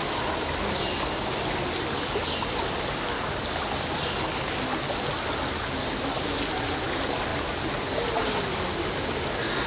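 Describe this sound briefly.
Steady rushing background noise at an even level, like running water or air handling, with faint indistinct higher sounds over it.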